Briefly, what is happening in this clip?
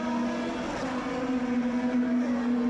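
A pack of IndyCars running at speed through the corner, many twin-turbo V6 engines overlapping in one loud, continuous sound.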